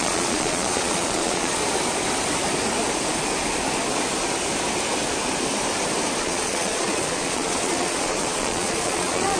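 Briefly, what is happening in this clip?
Shallow river rushing over rocks.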